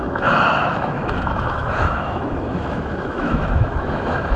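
Shallow ocean surf washing and foaming in a steady rush, with some wind on the microphone.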